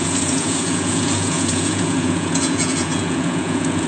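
Hot oil sizzling in a steel wok as a fried parshe fish is lifted out with a spatula, with a few short crackles of spatter in the second half, over a steady low hum.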